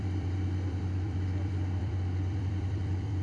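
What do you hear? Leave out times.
An engine running steadily at constant speed: an even, unchanging low hum.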